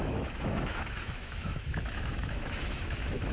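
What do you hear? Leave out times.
Mountain bike descending a dirt forest trail: wind buffeting the action camera's microphone over tyre noise on loose dirt, with irregular knocks and rattles from the bike over bumps.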